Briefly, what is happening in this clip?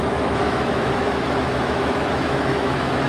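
Alstom NS-93 rubber-tyred metro train running through a tunnel at steady speed, heard from inside the cab: a steady rumble with a constant low hum.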